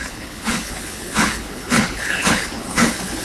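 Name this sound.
steam locomotive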